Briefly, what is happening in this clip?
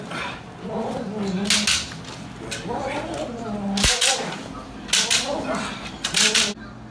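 Belgian Malinois vocalizing in excitement while it jumps and grips on a helper in a bite suit.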